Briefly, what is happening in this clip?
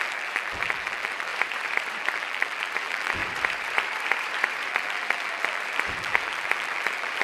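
Large audience applauding steadily, a dense wash of clapping with individual claps standing out sharply.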